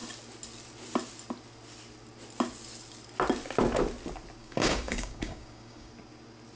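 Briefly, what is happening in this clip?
Dry cereal poured from a plastic container into a bowl, and a spoon clinking against the bowl: a scatter of separate clinks and knocks over a low steady hum.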